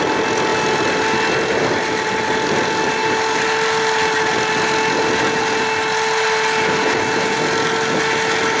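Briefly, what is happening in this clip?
Tractor engine running with a tractor-drawn pumpkin seed harvester working.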